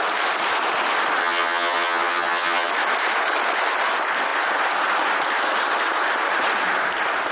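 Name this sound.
applause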